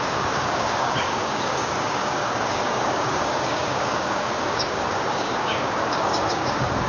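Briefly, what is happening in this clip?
Outdoor breeze moving through autumn tree foliage: a steady hiss of rustling leaves.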